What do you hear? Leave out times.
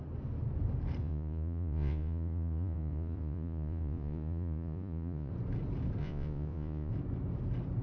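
Car engine and road noise heard from inside the cabin while driving: a steady low hum.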